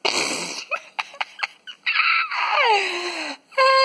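Loud vocal noises close to the microphone: a short blown, breathy burst, then a long wail that falls steeply in pitch and, near the end, a held high whine that breaks into wavering cries.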